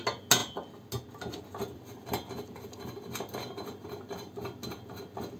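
Screwdriver turning the screw that holds a stainless steel teapot's plastic handle: a run of irregular small metal clicks and ticks, the sharpest about two-thirds of half a second in.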